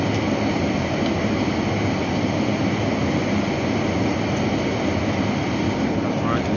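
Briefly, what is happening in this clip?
Steady outdoor city background noise.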